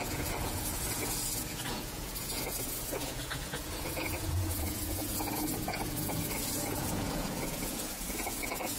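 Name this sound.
paintbrush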